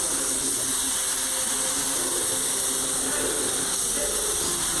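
Milk sizzling with a steady hiss as it is poured into a hot kadai of fried grated carrot.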